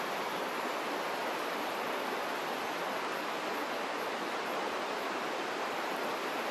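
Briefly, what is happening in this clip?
Steady, even rush of running water, with a couple of faint ticks.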